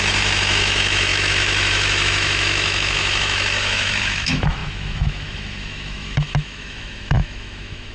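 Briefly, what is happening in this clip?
Caterpillar 242B3 skid steer's diesel engine idling steadily.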